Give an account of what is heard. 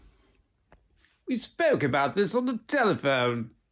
Speech > Solo speech
Me doing a silly Posh English voice saying “we spoke about this on the telephone”
english, vocal, about, voice, telephone, accent, spoke, Silly